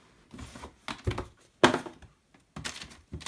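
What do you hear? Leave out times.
Cardboard boxes being handled and opened by hand: flaps and lids scraping and knocking, with tissue paper crinkling and rustling. A few sharp knocks and two short silences break it up.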